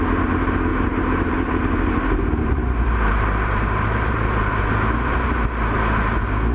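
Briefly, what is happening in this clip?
Mitsubishi Eclipse engine and exhaust under acceleration, climbing in pitch through the gears.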